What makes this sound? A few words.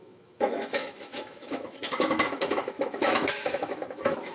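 power tool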